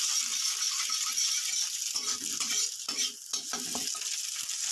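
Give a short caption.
An egg sizzling in hot oil in a metal kadai while a flat metal spatula scrapes and chops it against the pan, breaking it into scrambled pieces.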